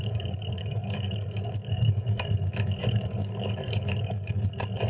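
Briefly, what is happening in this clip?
Bicycle being ridden, heard from a handlebar camera.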